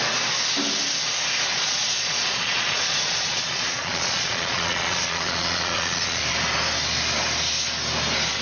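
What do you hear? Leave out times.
Gas torch burning with a steady hiss, its flame played over a heavy copper transmission-line flange to heat it for soldering.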